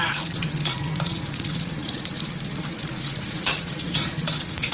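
Sliced Chinese sausage (kun chiang) deep-frying in hot oil in a wok, sizzling steadily as it is stirred, with occasional sharp clicks and a steady low hum underneath.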